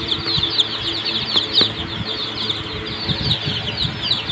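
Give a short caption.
A flock of Sonali chicks cheeping without pause, many high, short peeps overlapping into a constant chatter.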